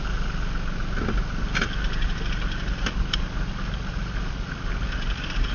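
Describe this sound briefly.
A 40 hp outboard motor running steadily at trolling speed, heard faintly as a low hum, with a few faint ticks scattered through.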